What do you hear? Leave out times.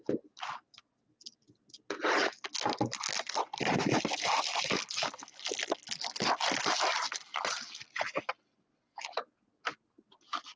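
Foil trading-card pack wrappers crinkling and rustling as the packs are pulled out of a cardboard hobby box and laid in stacks, with small taps and scrapes of packs and cardboard.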